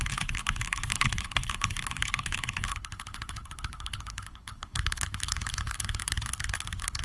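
Fast typing on mechanical keyboards, one after the other. First a Tofu 60% with lubed Gateron Black Ink switches, a solid clacky sound. From about three seconds in, the gasket-mounted Keychron Q2 with Gateron Pro Brown switches, which has a bassier rumble, with a brief pause about four and a half seconds in.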